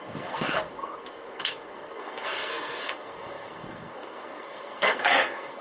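A few short scrapes and knocks of hand work in a chicken coop, the loudest pair about five seconds in.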